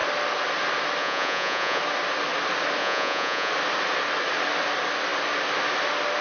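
Steady machine hiss and faint hum of an underground metro platform, even throughout with no rise or fall.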